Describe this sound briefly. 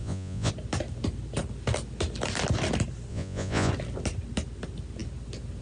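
Cardboard Squishmallow hang tags being handled and flipped through one by one as they are counted: irregular light rustling and crinkling with small sharp taps.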